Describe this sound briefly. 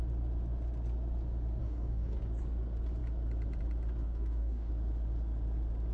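4x4 vehicle driving.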